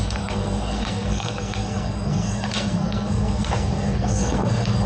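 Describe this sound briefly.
A few faint clicks and light taps from hand work on the wheel of a Traxxas TRX-4 RC crawler as the wheel nut is tightened, over a steady low hum.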